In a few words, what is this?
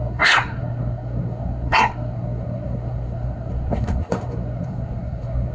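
puppy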